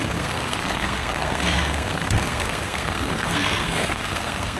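Steady hiss of outdoor noise with one sharp knock a little over two seconds in.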